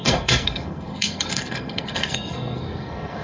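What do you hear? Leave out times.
Steel clutch plates and clutch parts of a Hero HF Deluxe engine clinking against each other and the aluminium clutch housing as they are handled.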